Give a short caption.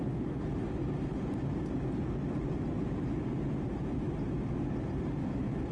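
Steady low drone of an Airbus A320-232's IAE V2500 turbofan engines and the airflow, heard inside the cabin from a window seat beside the engine as the jet descends. It is even and unbroken, with most of its weight low down.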